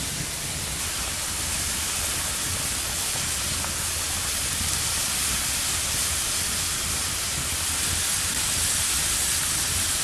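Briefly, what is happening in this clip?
Walnut stew boiling hard in a cast-iron pot over a wood fire: a steady, dense sizzling hiss with a low rumble beneath.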